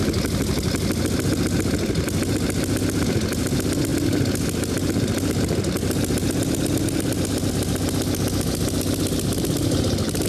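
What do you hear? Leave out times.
Reading Standard board-track racer's V-twin engine running on its stand through open exhaust stubs, with a rapid, even firing pulse.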